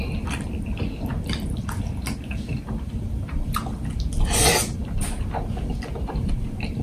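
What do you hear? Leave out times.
Close-up wet chewing of creamy shrimp Alfredo pasta, with many small lip and mouth clicks.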